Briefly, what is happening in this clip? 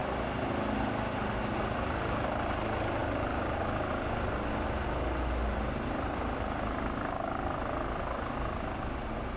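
ADAC air-rescue helicopter coming in to land.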